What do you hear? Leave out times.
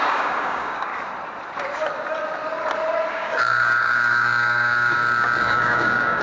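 Ice hockey play in front of the net: skates scraping the ice and sticks and puck clattering.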